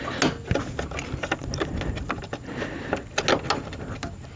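Scattered light clicks and knocks as hands work extended-reach hose clamp pliers on a radiator hose's spring clamp, metal tapping against the clamp and surrounding plastic. The sharpest click comes about half a second in, with a short cluster of them a little past the middle.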